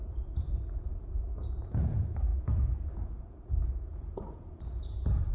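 Basketball bouncing and sneakers squeaking on a hardwood gym floor during play, echoing in a large hall. There are a handful of separate thuds about a second apart and a few short, high squeaks.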